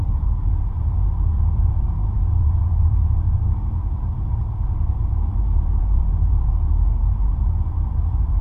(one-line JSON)
{"title": "Utena, Lithuania, dam's construction", "date": "2021-09-05 15:50:00", "description": "little half \"hidden\" river (main part is underground). small dam and some metallic details. geophone drone recording.", "latitude": "55.50", "longitude": "25.62", "altitude": "104", "timezone": "Europe/Vilnius"}